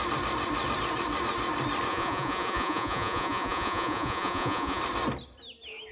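Starter motor of a long-stored Toyota Corolla KE36 cranking the engine steadily for about six seconds, then stopping suddenly.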